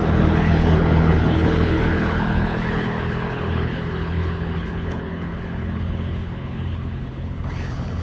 大福漁港, Hsiao Liouciou Island - In Port
In the fishing port
Zoom H2n MS +XY
Liouciou Township, Pingtung County, Taiwan, 1 November, ~15:00